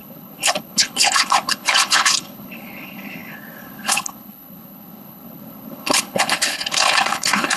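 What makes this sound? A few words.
plastic packaging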